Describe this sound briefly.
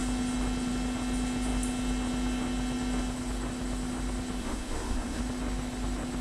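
Electric guitar amplifier humming and buzzing with one steady tone.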